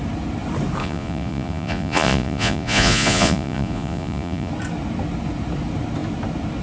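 Ridgid subcompact cordless impact driver with a 10 mm socket running in short bursts to back out a tail-light bolt. There is one sharp loud hit about two seconds in, then about half a second of running around three seconds in, over a steady low hum.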